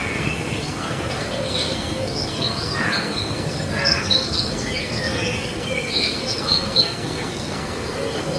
Rue Keyenbempt, Uccle, Belgique - finally peace 2